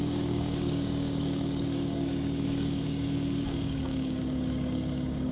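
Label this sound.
dump truck engine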